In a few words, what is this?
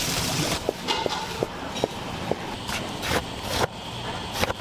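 cleaver chopping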